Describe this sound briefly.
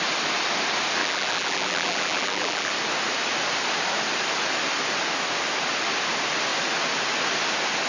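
Ōko Falls, a tall waterfall, pouring down a rock face in a steady, unbroken rush of water.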